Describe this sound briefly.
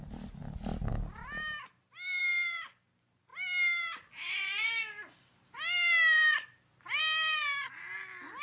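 A domestic cat meowing over and over, about fifteen separate meows, each rising and falling in pitch.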